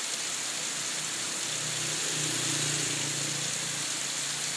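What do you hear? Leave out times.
Heavy rain falling steadily on roofs and a wet street, with water pouring off the roof edge.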